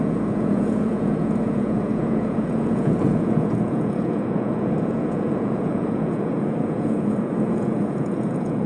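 Steady road and engine noise of a moving vehicle, heard from inside as it drives along, with a constant low hum under an even rushing noise.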